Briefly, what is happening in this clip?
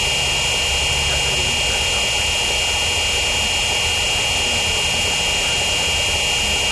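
Steady background drone: a constant high-pitched whine over a low rumble, with no distinct knocks or ball catches.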